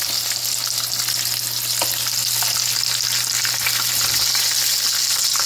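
Chicken pieces deep-frying in hot oil in a nonstick pan: a steady crackling sizzle that grows a little louder in the second half. The chicken is fried through and is being lifted out with a metal spoon, which clicks against the pan a few times. A faint steady hum runs underneath.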